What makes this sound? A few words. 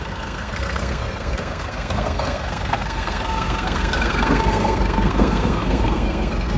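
truck engine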